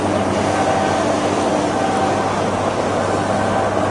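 Steady engine drone with a low hum under a noisy wash of sound, without a break.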